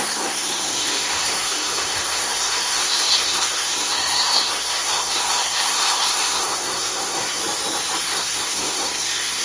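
Abrasive blasting gun running steadily in a blasting cabinet, a loud continuous hiss of compressed air and grit that starts suddenly, stripping rust and oil off a turbocharger turbine housing.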